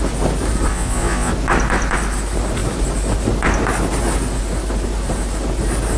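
Chalk writing on a blackboard: faint scratching with a few sharp taps as the chalk strikes the board, a cluster of three about two seconds in and two more near four seconds.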